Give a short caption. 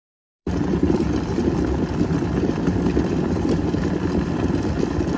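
Salton glass electric kettle at a rolling boil.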